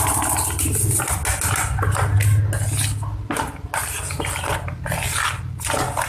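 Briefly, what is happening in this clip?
Spatula stirring powdered cappuccino flavouring into whipped ice-cream batter in a plastic bowl, with irregular scraping and knocking against the bowl's sides.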